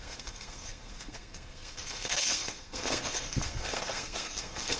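Packaging rustling and crinkling as a new leather binder is unwrapped, with a louder rustle about two seconds in and a soft knock shortly after.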